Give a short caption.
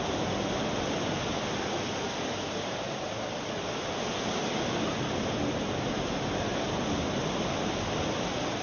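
Rain Oculus water sculpture: a whirlpool draining through the round opening in the glass bowl and falling as a waterfall, a steady rush of pouring water with gentle swells.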